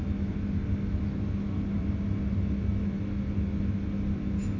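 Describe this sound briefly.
Steady low mechanical hum and rumble with a constant tone, like a motor running without pause.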